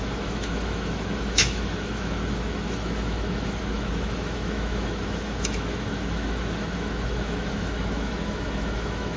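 Steady machine hum and hiss, like a running fan, with a sharp click about one and a half seconds in and a fainter click about five and a half seconds in.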